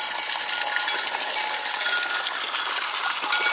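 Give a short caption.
Bells on grazing cattle clanking now and then, over a steady high-pitched tone.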